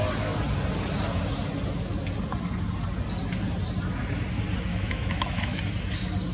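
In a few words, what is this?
bird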